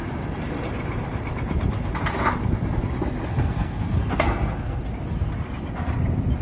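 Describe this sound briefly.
Tracked hydraulic excavator at work: its diesel engine runs steadily.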